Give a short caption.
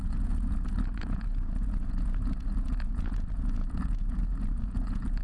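Loud, steady wind rumble on the microphone of a camera mounted on a moving road bicycle, mixed with tyre and road noise.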